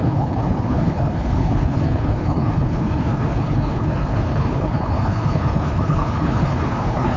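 Kenworth semi-truck heard from inside the cab while cruising: a steady drone of engine, tyre and wind noise with no sudden changes.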